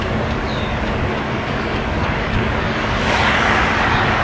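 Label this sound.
vehicle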